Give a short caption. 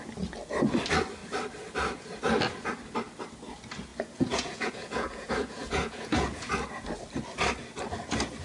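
Yellow Labrador retriever panting close to the microphone, a steady run of short breaths with brief pauses.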